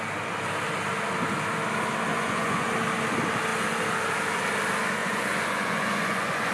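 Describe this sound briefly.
Diesel engines of harvest machinery running: a four-wheel-drive tractor pulling a grain cart.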